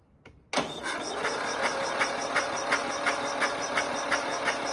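Wheel Horse lawn tractor's electric starter cranking the engine with the spark plug out and laid against the block for a spark test, starting abruptly about a second in, with a regular sharp tick about three times a second; the engine does not fire.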